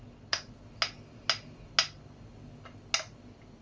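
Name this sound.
spatula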